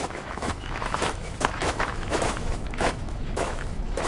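Footsteps of a person walking on a dirt street, a steady run of steps.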